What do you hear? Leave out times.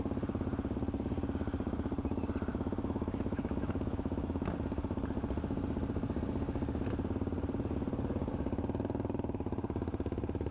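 Single-cylinder 690 dual-sport motorcycle engine running under varying throttle on a rough dirt trail.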